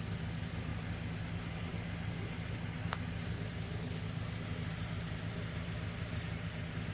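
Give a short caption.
Car engine idling: a steady low hum under a constant high hiss, with three faint sharp clicks spread through it.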